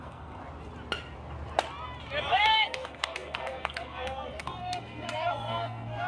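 A sharp crack of a softball a little under two seconds in, then a loud, high-pitched yell and scattered shouting from players and spectators that carries on to the end.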